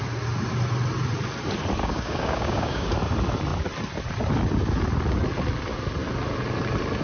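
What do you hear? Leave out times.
Motorcycle riding along: wind rushing over the microphone on top of the steady low drone of the engine.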